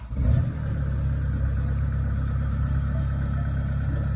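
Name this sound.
combine harvester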